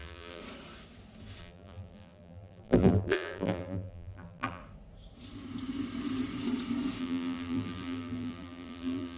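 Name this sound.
water tap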